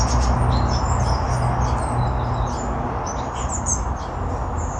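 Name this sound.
birds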